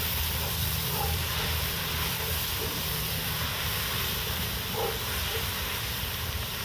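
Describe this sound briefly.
Broth hitting the hot cast-iron Dutch oven over an open fire.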